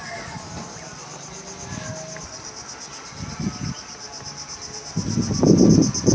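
Steady high-pitched chirring of insects, a rapidly pulsing drone that carries on throughout. About four and a half seconds in, loud irregular bursts of low rumbling noise come in over it.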